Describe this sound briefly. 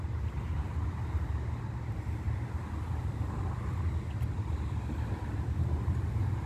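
Street ambience.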